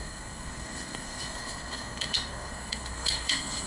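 A few faint, sharp clicks over a quiet background, bunched in the second half.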